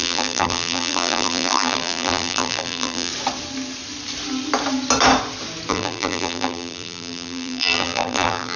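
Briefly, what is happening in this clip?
Metal spatula stirring and scraping ivy gourd (kundru) sabzi in a metal kadhai over a gas flame, the vegetables sizzling as they fry.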